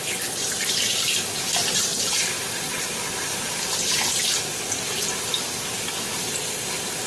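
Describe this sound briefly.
Kitchen faucet running steadily over a rack of pork spare ribs in a stainless steel sink, the stream breaking on the meat. Short louder splashes come now and then as gloved hands turn and work the ribs under the water.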